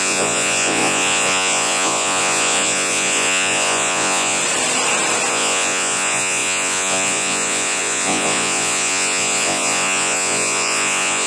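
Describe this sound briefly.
A red corded 1000-watt handheld vacuum cleaner running steadily, its high motor whine over a rush of air as it sucks up scraps of paper.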